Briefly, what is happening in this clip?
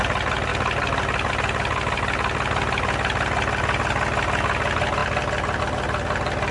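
Tractor diesel engine running at a steady idle while it drives a PTO-shaft spray pump. Over it a hissing water spray swells and fades.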